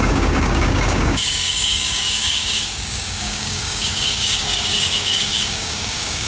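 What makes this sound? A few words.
parts scrubbing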